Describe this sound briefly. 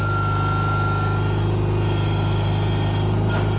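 Cub Cadet garden tractor's engine running steadily under load while it pulls a plow through garden soil, with a fainter whine that wavers in pitch over it.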